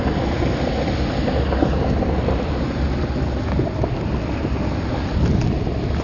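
Steady rushing noise of floodwater pouring from a drainage outfall pipe into the canal, mixed with wind on the microphone.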